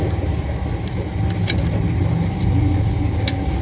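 Steady low background rumble with two sharp small metallic clicks, about one and a half and three and a half seconds in, as a small cable-end fitting is handled and fitted onto the fuel-lid release cable.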